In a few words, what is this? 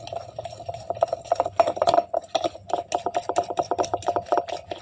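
spoon stirring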